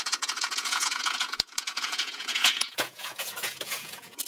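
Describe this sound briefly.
Hand tin snips shearing galvanized steel sheet along a marked line: a fast, continuous run of crisp clicks and metal-cutting noise, with the sheet rattling on the workbench.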